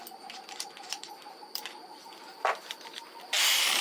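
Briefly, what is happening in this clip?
Power drill boring into a metal part held in a bench vise, running in several long bursts with a high whine whose pitch dips and wavers as the bit bites into the metal.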